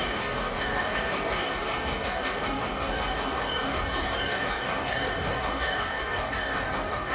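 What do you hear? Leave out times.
Canadian National GP38-2 diesel locomotive 4707's EMD two-stroke engine working as it pulls away, with a steady high whine and a fast, even chuffing rhythm; the sound slowly fades as the locomotive moves off. The chuffing is the mark of a locomotive in poor shape.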